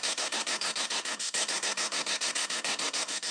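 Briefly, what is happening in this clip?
Spirit box sweeping through radio frequencies, played through a small JBL portable speaker.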